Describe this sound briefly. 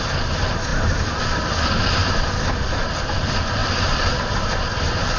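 Wind buffeting the microphone, with a gusty low rumble, over the steady rush of water under a windsurf board planing across the sea.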